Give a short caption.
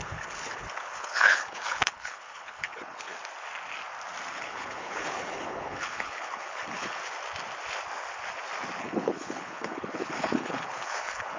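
Footsteps on dry pine needles and forest floor over a steady outdoor hiss.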